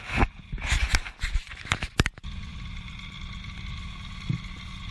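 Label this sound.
outboard motor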